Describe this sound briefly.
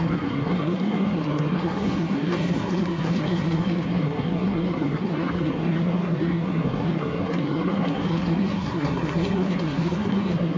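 Steady in-flight drone of a Boeing 777-300ER, heard inside the lavatory.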